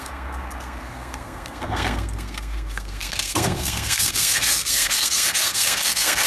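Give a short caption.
Hand wet-sanding of an epoxy-coated Folkboat rudder with waterproof sandpaper and water.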